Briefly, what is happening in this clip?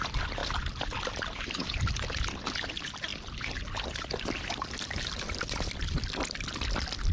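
Wet splashing, slapping and squelching of many catfish writhing together in shallow muddy water, with a few louder low thumps.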